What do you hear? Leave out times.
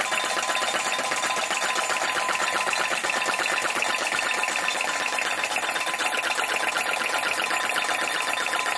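A PM Research #3 flame licker vacuum engine running fast and driving a model gold battery stamper by a belt, making a rapid, steady mechanical clatter. It holds an even pace throughout.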